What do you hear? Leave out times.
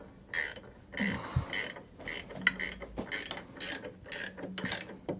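Hand ratchet tightening a 10 mm bolt on a mower's belt guard.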